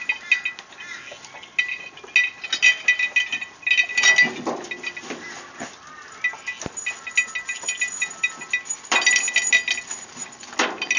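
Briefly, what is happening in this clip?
Metal fittings of a draught horse's cart harness (chains, rings and buckles) clinking and jingling as the harness is handled and put on, with a few sharp knocks.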